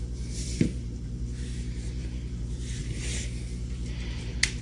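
Small steel revolver parts being handled and fitted together: a soft click about a second in and a sharper, brief click near the end, over a steady low hum.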